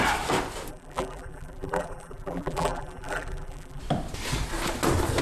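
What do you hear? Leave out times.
BMW E46 M3 door panel being pried off by hand: its plastic retaining clips pop loose in a run of sharp snaps and thunks as the panel is worked free.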